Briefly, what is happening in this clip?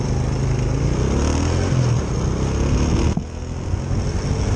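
Honda scooter's small engine running under way, with wind rushing over the microphone.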